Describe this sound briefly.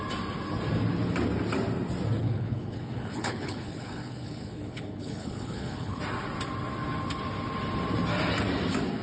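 A 250-ton hot forging press running through its working cycle.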